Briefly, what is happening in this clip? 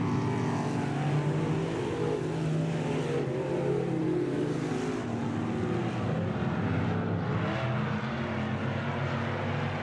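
A field of street stock race cars running laps on a dirt oval, with several engines sounding at once. Their pitch rises and falls again and again as the cars accelerate out of the turns and lift going into them.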